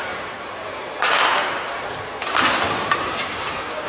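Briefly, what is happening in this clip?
Badminton rackets striking a shuttlecock in a fast doubles rally.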